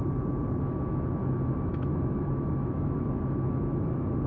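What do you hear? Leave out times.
Cabin roar of a Boeing 737 MAX 8 in climb, heard from a window seat by the wing: its CFM LEAP-1B turbofans give a steady low rumble with a steady high tone running over it.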